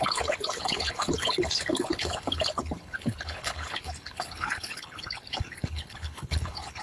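A thin stream of water running from a small pipe into a plastic dipper floating in a basin of water, with irregular dripping and splashing that grows weaker over the second half.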